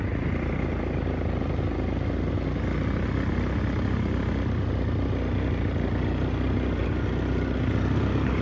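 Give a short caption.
ATV (quad bike) engine running steadily as the quad is ridden along a dirt trail, heard from the rider's seat.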